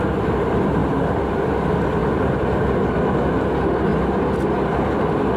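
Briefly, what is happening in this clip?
AgustaWestland EH-101 Merlin helicopter hovering overhead, its rotor and turbines making a loud, steady rumble with no let-up.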